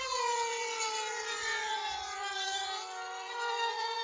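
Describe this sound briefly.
High-revving 0.40 cu in two-stroke glow engines of composite RC pylon racers, a steady high-pitched whine. The pitch rises and falls several times as the racers speed past, and at times two engine tones overlap.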